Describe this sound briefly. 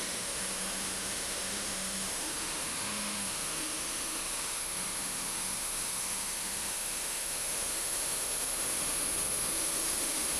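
Deutz super stock pulling tractor's turbocharged diesel engine running at full power under load during a pull.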